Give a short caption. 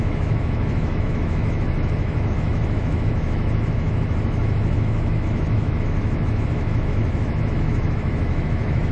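Tractor engine running steadily under load, heard from inside the cab, a constant low drone with a faint steady high whine over it.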